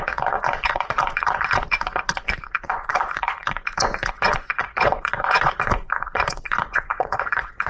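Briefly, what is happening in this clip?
A plastic spoon stirring coloured shampoo in a small glass bowl.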